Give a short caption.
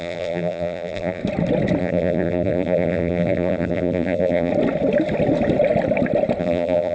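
Muffled underwater noise picked up through a GoPro's dive housing: a scuba diver's regulator breathing, with a rushing, gurgling wash of exhaled bubbles.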